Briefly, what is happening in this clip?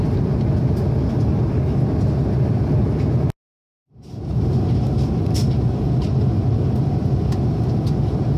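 Steady drone of an Airbus A330-300 airliner cabin at cruise altitude, engine and airflow noise with a strong low hum.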